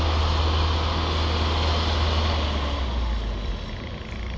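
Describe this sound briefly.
John Deere backhoe loader's diesel engine working while plowing snow, a deep steady rumble that revs up and eases off several times as the load changes.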